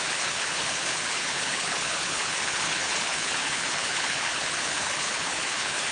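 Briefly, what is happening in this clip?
Heavy rain pouring down in a steady, even hiss, heard from under a covered walkway.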